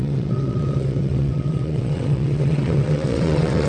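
Several racing lawn mower engines running together at speed, rising in pitch and getting a little louder about halfway through as the mowers accelerate down the straight. A faint beeping repeats about once a second in the first couple of seconds.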